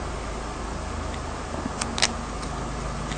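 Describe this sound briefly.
A few faint, sharp clicks of small quadcopter frame parts and screws knocking together as the boom arms are fitted into the main frame's slot.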